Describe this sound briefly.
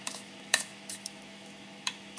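Kitchen knife tip knocking on the bottom of a stainless steel bowl as it stabs through raw chicken thighs.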